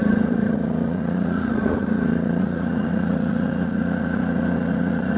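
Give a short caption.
Can-Am Outlander ATV engine running while riding: a steady drone whose pitch rises and dips as the throttle is worked.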